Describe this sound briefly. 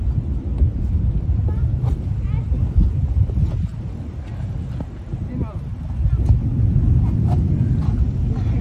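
Steady low outdoor rumble.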